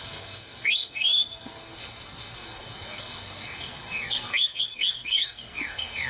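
A wild songbird chirping. Two quick rising whistled notes come about a second in, then a run of short falling whistles starts about four and a half seconds in.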